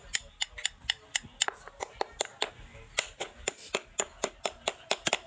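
Rapid hammer blows on a rusty steel bolt resting on a wooden stump, about four sharp strikes a second, knocking the rust scale loose.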